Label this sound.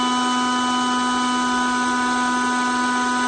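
air pump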